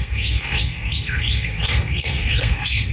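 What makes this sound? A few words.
chirping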